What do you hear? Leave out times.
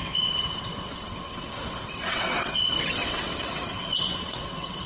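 Birds calling with short, high chirps and whistles.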